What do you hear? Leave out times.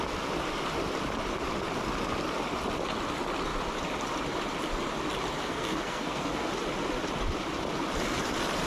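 Mountain creek water rushing steadily through gaps in snow and ice, a continuous even noise.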